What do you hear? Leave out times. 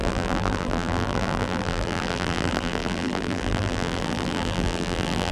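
Heavy rain and strong wind.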